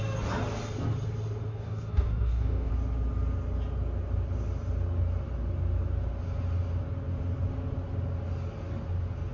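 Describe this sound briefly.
Dover Impulse hydraulic elevator.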